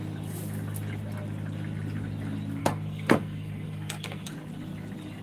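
Hot oil sizzling and bubbling steadily as battered green tomato slices deep-fry in a pan on a gas grill. Two sharp clicks a little after halfway, then a few lighter taps, from handling the plate and utensils.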